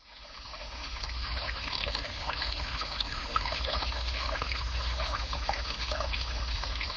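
Stream water trickling and babbling through an opening in the ice, fading in at the start and then running steadily.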